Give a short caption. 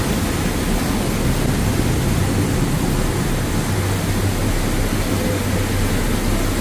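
Passenger ferry's engines running steadily, a constant low drone under the continuous rush of water churned past the hull.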